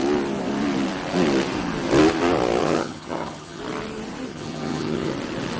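Motocross motorcycle engine revving up and down as the rider works the throttle around the track, with a louder burst of revs about two seconds in.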